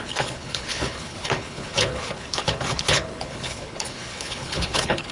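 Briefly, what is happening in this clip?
Irregular light clicks and taps as an ASUS Rampage V Extreme X99 motherboard is lowered into a metal PC case and nudged into place over its standoffs.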